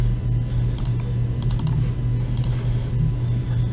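Computer mouse clicking a handful of times, sharp single clicks with a quick run of three just under two seconds in, over a steady low hum.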